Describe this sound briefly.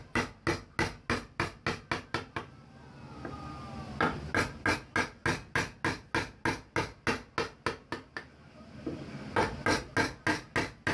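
Wooden mallet striking a carving chisel to cut a moulding in wood.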